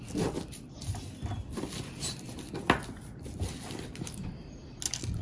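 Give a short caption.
Pieces of peppermint bark being picked up off parchment paper and dropped onto a plate made of peppermint candy: irregular small knocks and clacks of candy on candy, with the parchment paper rustling.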